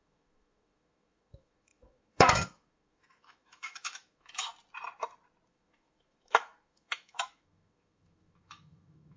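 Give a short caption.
Scattered clinks, taps and scrapes of a steel bowl and a metal spit against a metal oven tray while a whole marinated chicken is handled and skewered.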